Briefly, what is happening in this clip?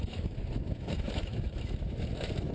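Downhill mountain bike running fast over a rocky dirt trail: a continuous heavy rumble and rattle of tyres on stones and the bike shaking, with wind on the microphone.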